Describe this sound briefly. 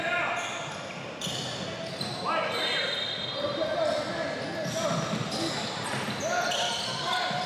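Indoor basketball game sounds in a reverberant gym: a basketball bouncing on the hardwood court, short high sneaker squeaks, and players and spectators calling out.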